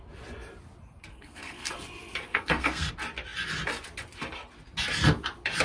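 Ferro rod being scraped with a striker to throw sparks onto cotton-ball tinder: a series of short rasping strokes starting about one and a half seconds in, loudest near the end.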